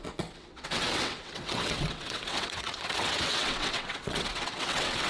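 Paper rustling and crinkling as a wrapped gift is unwrapped, a continuous noisy rustle that swells to its loudest in the middle.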